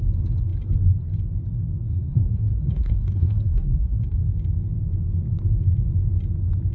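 Steady low road and engine rumble inside the cabin of a moving car at road speed, with scattered faint clicks, most of them about halfway through.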